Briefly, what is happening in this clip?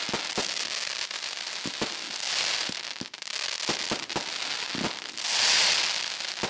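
Haokan Comitatus D firework cake firing continuously.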